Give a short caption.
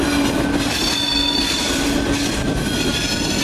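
TGV high-speed trainset rolling slowly past over the station's curved tracks and points, its wheels squealing in a wavering high tone with several higher screeching tones above a steady rumble of wheels on rail.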